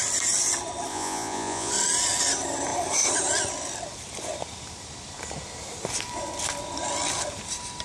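Electric motor and gear drivetrain of a stock Losi Night Crawler RC rock crawler whirring in short bursts as it climbs over log rounds. A few sharp knocks come from the tyres and chassis striking the wood.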